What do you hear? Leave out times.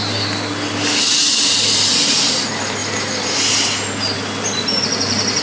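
Air hissing out of an inflatable pillow as it is squeezed flat, in three bursts.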